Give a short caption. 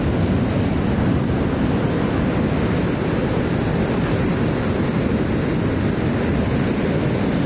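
Large storm waves breaking on a rock and concrete breakwall.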